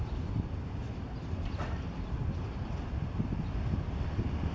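Low, steady rumble of a CSX freight train moving away from the grade crossing, with a brief high chirp about two seconds in.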